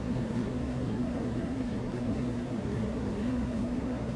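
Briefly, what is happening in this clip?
A steady mechanical hum: a constant low drone over even background noise, unchanging throughout.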